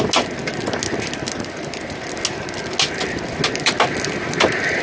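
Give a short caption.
Steady wind noise with scattered sharp clicks.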